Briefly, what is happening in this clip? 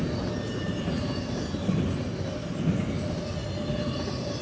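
Double-stack intermodal container cars of a CSX freight train rolling past at speed: a loud, steady rumble with wheels clattering in a repeating rhythm, and sharp high clicks and squeaks from the wheels on the rail.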